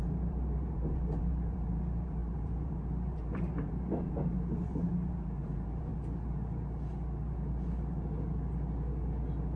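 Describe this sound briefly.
Steady low rumble of a Nuriro passenger train running along the line, heard from inside the carriage, with a few faint clicks and rattles.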